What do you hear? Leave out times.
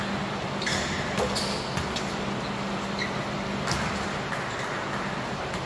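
Basketball sneakers squeak briefly on a hardwood court a few times, with the odd sharp knock of the ball. Under them runs a loud, steady mechanical drone with a low hum.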